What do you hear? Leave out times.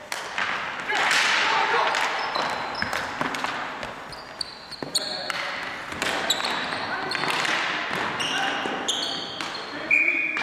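Ball hockey played on a gym's hardwood floor: repeated sharp clacks of sticks hitting the ball and floor, sneakers squeaking, and players shouting, all echoing in the hall.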